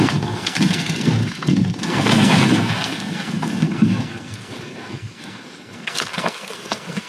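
Rustling and knocks as a canoe is hoisted onto a man's shoulders, followed by footsteps on dry leaves and twigs along a trail.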